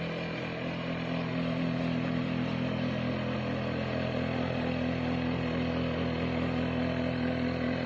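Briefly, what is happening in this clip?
Small petrol engine on a model excavator running steadily at a fairly even speed.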